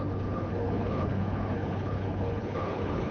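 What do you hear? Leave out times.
Sea surging and washing against rocks with wind rushing over the microphone, a steady rough noise throughout. A faint high tone comes and goes over it.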